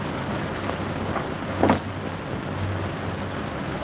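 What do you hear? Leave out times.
Steady hiss and low hum of an old optical film soundtrack, broken by a few faint clicks and one short knock.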